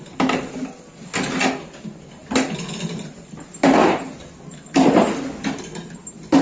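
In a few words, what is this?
floor scraper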